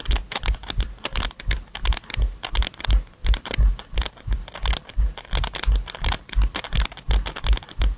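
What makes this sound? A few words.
footsteps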